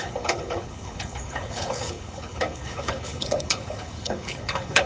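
Light, irregular clicks and ticks of cable and gloved hands against a metal meter can as the cable is fed down through it, over a low steady outdoor background.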